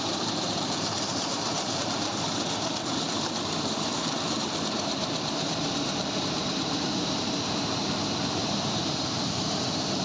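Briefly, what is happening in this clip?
Yanmar YH850 rice combine harvester working through the paddy, its diesel engine and threshing machinery running in a loud, steady mechanical drone as it cuts rice.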